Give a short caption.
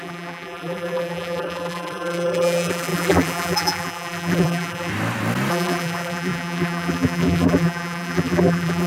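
A small car engine running at idle.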